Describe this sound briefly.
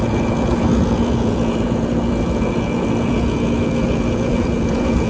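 Motorcycle engine running steadily on the move, with a heavy low rumble of road and traffic noise.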